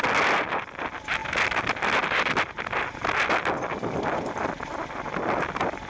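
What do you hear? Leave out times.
Beta Alp 200 trail motorcycle running down a rocky green lane, its engine under wind noise on the microphone. Frequent knocks and rattles come through as the bike jolts over loose stones.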